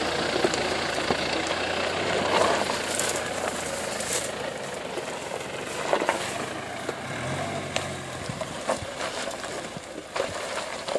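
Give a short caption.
Off-road 4x4's engine running at low speed while it crawls over rough ground, with scattered sharp cracks and knocks throughout.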